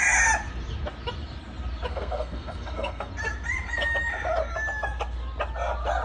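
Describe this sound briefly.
Red junglefowl roosters clucking and calling.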